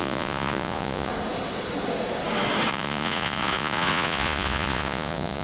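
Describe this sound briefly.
Steady rushing background noise with no clear tone.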